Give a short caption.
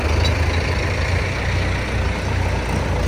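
Mahindra tractor diesel engines running steadily.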